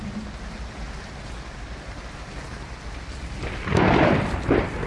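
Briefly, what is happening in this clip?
Steady noise of rain and water in a flooded tent, with a low rumble throughout.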